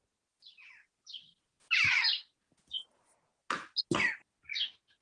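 A bird chirping, a string of short separate calls with a longer downward-sliding call about one and a half seconds in.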